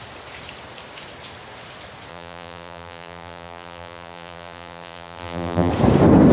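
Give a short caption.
Steady rain falling.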